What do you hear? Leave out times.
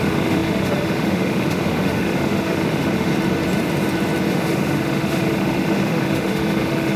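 Cabin noise inside a Boeing 737-800 taxiing: its CFM56 engines at idle with the air-conditioning hiss, a steady hum and a few faint rattles.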